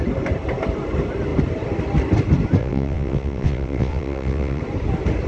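Passenger train running on the rails, heard from an open door of a moving coach: a steady rumble with irregular clacks and knocks from the wheels.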